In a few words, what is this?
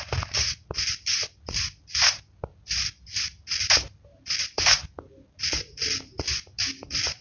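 hand tool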